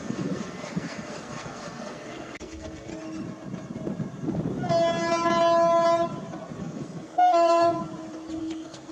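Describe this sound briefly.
WAP-7 electric locomotive hauling a passenger train on approach: wheels rumbling and clacking over the rails.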